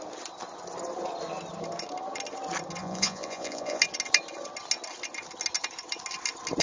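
Ratchet wrench clicking in short irregular runs of quick ticks, with scattered metallic taps, as bolts are worked loose.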